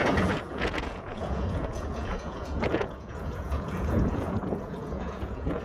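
Wind buffeting the microphone over a steady low rumble, with a few sharp knocks.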